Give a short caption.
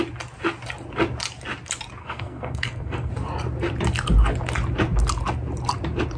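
A person chewing a bite of Oreo cookie dipped in sour cream.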